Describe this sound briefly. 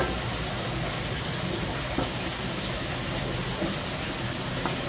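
Water running steadily from a tap into a sink or pot, with a knock now and then from something being handled in it.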